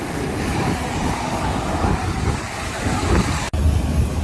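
Outdoor street noise: traffic going by, with wind rumbling on the microphone.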